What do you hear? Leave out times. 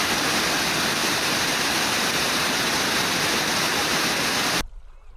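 Brooks Falls, a low river waterfall, rushing steadily as water pours over its lip.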